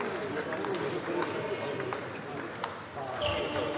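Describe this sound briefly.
Table tennis ball clicking off bats and the table in a rally, a string of sharp clicks over a steady murmur of voices in a large hall.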